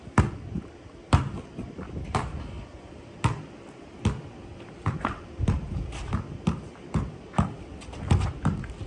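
Basketball bouncing on a concrete driveway, about one bounce a second at first, then quicker and less regular dribbling in the second half.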